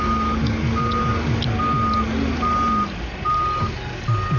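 Travel or reversing alarm of a Doosan DX140W wheeled excavator beeping steadily as the machine moves, one short high beep about every 0.8 seconds, six in all. A diesel engine runs loudly underneath.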